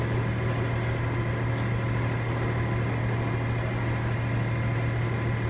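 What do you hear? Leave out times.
Steady low engine drone of a ride train, heard from aboard, with a few faint whining tones above it and no change in pace.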